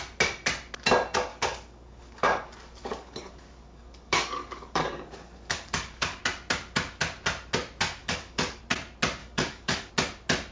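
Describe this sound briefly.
Wooden meat mallet pounding a plastic bag of Flamin' Hot Funyuns, crushing the snacks into crumbs for a fish batter.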